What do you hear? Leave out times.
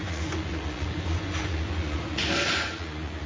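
Steady low mechanical rumble of running machinery.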